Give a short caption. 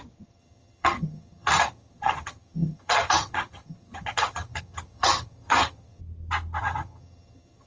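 Scissors snipping a clear plastic RC body shell, and the stiff plastic clicking and crackling as it is handled and held against the chassis: a string of sharp irregular clicks.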